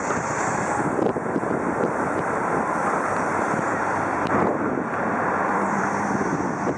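Steady rushing noise of road traffic crossing the bridge, mixed with wind on the microphone, with a few faint clicks.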